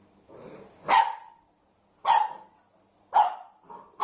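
A puppy barking angrily: four sharp, short barks about a second apart.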